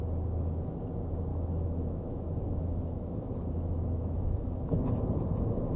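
Car interior noise while driving at road speed: a steady low drone of engine and tyres. About four and a half seconds in it grows louder, with a couple of brief knocks near the end.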